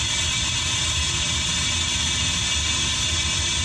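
Steady hiss with a low running hum from a diesel passenger train standing at the platform with its engines running.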